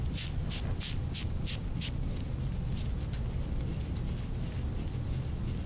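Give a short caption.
Metal soft-tissue scraper drawn in strokes across oiled skin on the back: a longer scratchy scrape.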